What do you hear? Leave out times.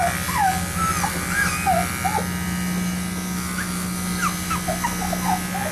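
Three-week-old poodle puppy squeaking and whimpering in many short, high, rising-and-falling cries, in bursts, over the steady hum of a small cordless pet clipper trimming its fur.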